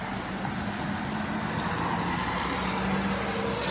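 A motor vehicle's engine running in the street: a steady low hum over road noise.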